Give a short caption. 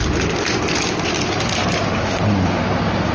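Plastic wrapping crinkling and rustling, with many small clicks and taps from the steel lid and handle of a new Prestige pressure cooker being handled.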